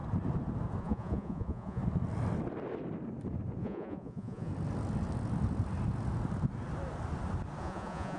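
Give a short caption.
Road traffic noise and wind rushing over the microphone of a moving bicycle.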